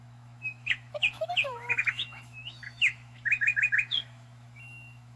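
Cockatiel chirping and whistling: a string of sharp calls and quick repeated notes from about half a second in, then two short thin whistles near the end.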